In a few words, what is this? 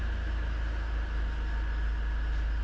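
diesel engine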